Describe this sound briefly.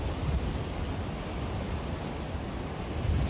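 Steady rush of a swollen, muddy river.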